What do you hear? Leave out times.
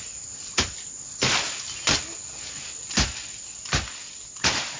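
Machete slashing through undergrowth.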